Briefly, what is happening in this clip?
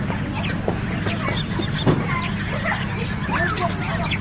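A busy chorus of many birds chirping and calling over a steady low hum, with two sharp knocks.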